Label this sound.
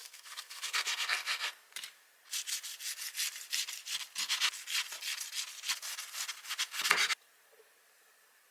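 knife cutting food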